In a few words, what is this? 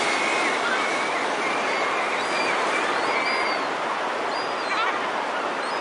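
gull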